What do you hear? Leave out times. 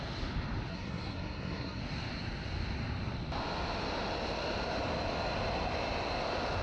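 F-35 Lightning II's single F135 turbofan engine running at taxi power: a steady jet rush with a high whine on top.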